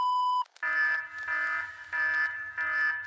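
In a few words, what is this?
emergency alert tone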